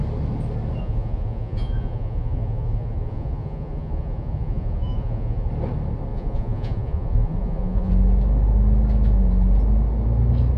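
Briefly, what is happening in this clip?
Diesel engine of an SMRT MAN A95 double-decker bus idling steadily at a stop, heard from the upper deck inside the bus.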